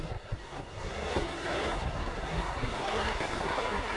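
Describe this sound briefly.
Freight train of empty stake flat wagons rolling past close by: a steady rumble of wheels on rail with faint repeated knocks, under gusty wind buffeting the microphone.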